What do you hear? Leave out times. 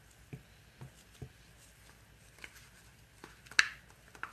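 A spatula scraping and tapping a plastic container of soap colorant, making irregular soft clicks and knocks.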